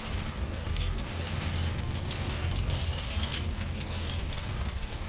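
Steady in-cab noise of a DAF truck driving on a snowy motorway: the diesel engine's low drone and tyre and road noise, with wet snow and sleet hitting the windscreen.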